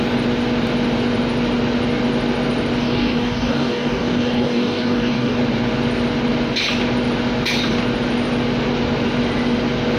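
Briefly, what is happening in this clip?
Steady hum of a bottle-filling machine running, with several sharp knocks and clatters as plastic bottles are set down on and lifted off its steel tray.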